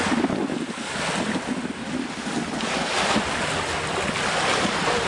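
Wind buffeting the microphone over the splash and wash of water, a loud, gusting rush without any clear tone.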